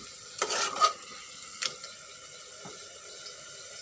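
A spatula scraping and clinking against the pressure cooker as the masala is stirred, most strongly in the first second, then a few lighter single taps, over the steady sizzle of the potatoes and onion-garlic-tomato paste frying on high flame.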